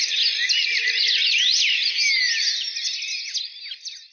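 Many small birds chirping and singing at once, a busy mix of short chirps and quick rising and falling whistles; it fades out near the end.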